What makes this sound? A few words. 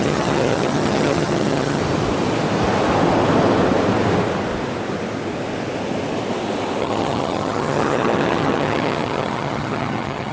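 ocean waves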